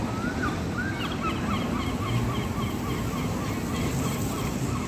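A gull calling: a rising first note, then a long run of quick, short, honking calls, about four or five a second, that stops near the end.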